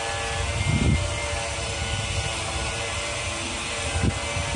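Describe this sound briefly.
Steel putty knife scraping wall putty across a concrete wall and off the mixing board, a steady rasping scrape. A few short low thumps come through at irregular moments.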